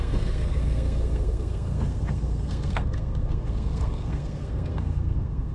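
Steady low rumble of a fishing boat at sea, its engine and the wind on the microphone, with a few faint clicks.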